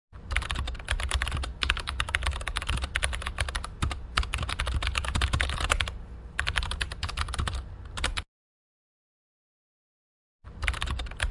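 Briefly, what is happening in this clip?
Rapid, continuous typing on a computer keyboard.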